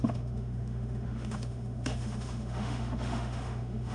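Wet squishing of mayonnaise-coated bow-tie pasta salad being mixed in a glass bowl, with a few faint light clicks, over a steady low hum.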